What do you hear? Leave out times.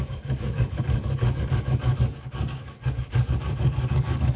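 Drywall jab saw cutting a round vent hole through ceiling sheetrock. It comes as two long spells of rapid sawing strokes.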